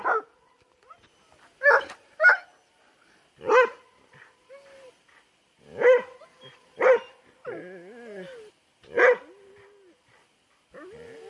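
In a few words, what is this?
dog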